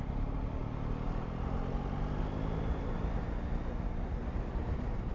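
Yamaha Tracer 9 GT's 890 cc inline three-cylinder engine running as the bike rides along, with wind rush on the helmet microphone. Its pitch rises and falls briefly near the start, then holds fairly steady.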